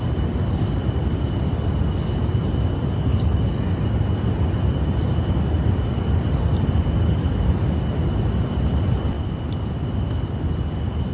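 Steady roar of a canister gas stove's burner heating a pot, with a steady high-pitched buzz of night insects over it. The roar eases a little about nine and a half seconds in.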